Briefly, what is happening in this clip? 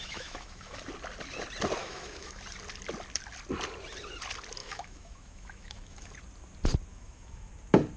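Water splashing as a small bass is brought in to the kayak.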